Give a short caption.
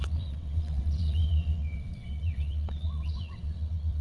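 Small birds chirping repeatedly, many short notes that swoop up and down, over a steady low rumble.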